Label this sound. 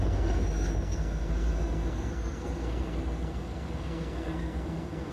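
freight train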